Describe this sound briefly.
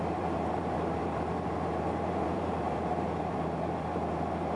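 Steady cabin drone of a Saab 340B's General Electric CT7 turboprop engines and propellers in flight, heard from a seat beside the wing: a low, even hum with a steady higher whine over it.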